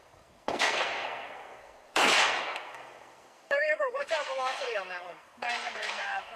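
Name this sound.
gunshot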